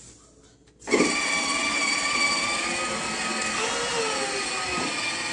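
Battery-powered toddler ride-on quad's electric motor and gearbox whining steadily as it drives. The whine starts about a second in, dips slightly in pitch partway, and stops near the end.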